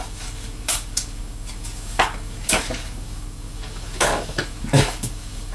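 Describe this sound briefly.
Rustling and crinkling of a kraft paper pouch of powder being handled, with scattered small clicks and knocks.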